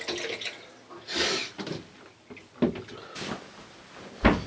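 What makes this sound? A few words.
water tap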